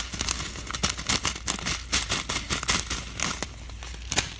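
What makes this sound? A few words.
plastic bag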